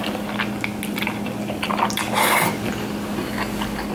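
Wet chewing and mouth clicks of someone eating soft, creamy fettuccine alfredo, with a brief louder rush of noise about two seconds in. A faint steady hum runs underneath.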